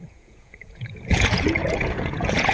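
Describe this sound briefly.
Scuba regulator exhaust underwater.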